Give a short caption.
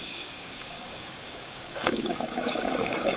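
Scuba diver breathing through a regulator underwater. Short hissing inhalations alternate with longer stretches of bubbling exhalation, about four breaths in slow succession.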